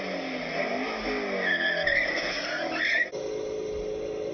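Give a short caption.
Engines revving up and down in quick swells.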